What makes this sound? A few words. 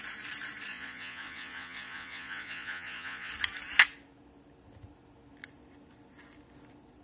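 hook tying machine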